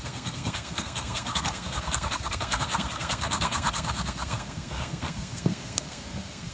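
Pencil scribbling on paper: rapid back-and-forth strokes, about eight a second, shading in a small area, then a few single strokes near the end. Faint.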